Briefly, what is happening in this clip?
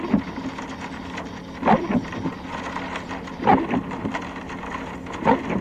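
Windshield wipers sweeping a rain-wet windshield, heard from inside a car.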